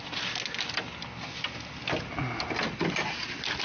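Handling noise from a hand-held phone on the move: irregular light clicks and rustles, with one sharp click nearly three seconds in.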